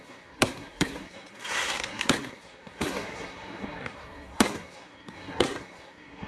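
Fireworks display: aerial shells bursting in sharp bangs, about eight of them at uneven intervals, each with a short echoing tail, and a brief hiss about two seconds in.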